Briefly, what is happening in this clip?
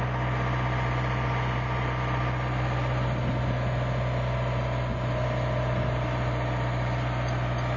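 John Deere excavator's diesel engine running steadily.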